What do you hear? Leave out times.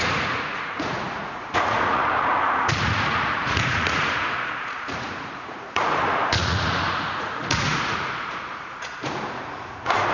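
A basketball thudding on a hardwood gym floor and off the hoop during jump-shot practice.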